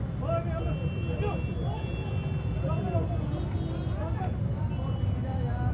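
Several people's voices, unclear and at a distance, over the steady low rumble of street traffic.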